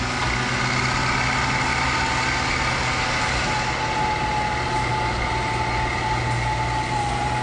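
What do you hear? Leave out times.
Warn Zeon 12 electric winch on a Jeep pulling a stuck dump truck loaded with rocks: a steady whine from the winch motor and gears under load, over a continuous low engine drone.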